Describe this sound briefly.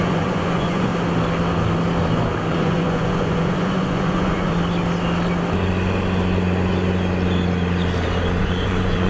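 Diesel farm tractor engine running steadily under load while it pulls a rotavator through flooded paddy mud.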